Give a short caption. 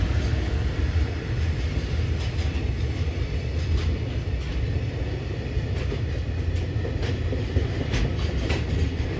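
Koki 104 container flatcars of a freight train rolling past close by.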